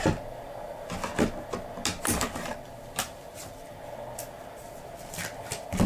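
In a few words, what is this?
clicks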